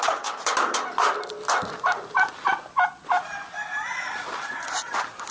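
Domestic fowl calling: a run of short, evenly spaced calls about four a second, then a longer wavering call. Before the calls, a few sharp crunches stand out as the loudest sounds.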